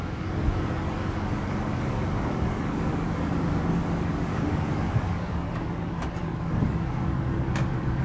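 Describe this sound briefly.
Cabin sound of a 1967 Volkswagen 21-window bus driving: the rear-mounted air-cooled flat-four engine runs steadily under road and tyre noise.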